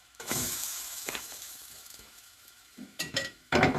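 A pancake flipped onto hot oil in a nonstick frying pan: a sudden burst of sizzling about half a second in that fades away, then a few short clicks and scrapes of the spatula against the pan near the end.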